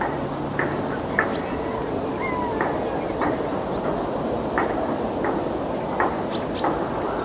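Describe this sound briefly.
Distant jet airliner noise.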